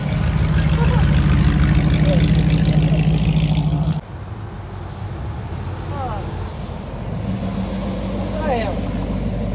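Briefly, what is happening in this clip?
Classic cars driving slowly past one after another, their engines running, with people talking in the background.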